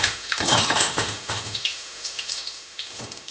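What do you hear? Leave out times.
Fish-tofu wontons deep-frying in hot oil in a steel wok: a steady crackling sizzle with many small pops.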